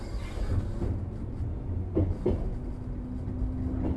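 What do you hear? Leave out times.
A JR West 105 series electric train running, heard from inside the passenger car: steady wheel and floor rumble with occasional clicks from rail joints. The whine of its high-pitched MT55A traction motors slowly rises in pitch as the train picks up speed.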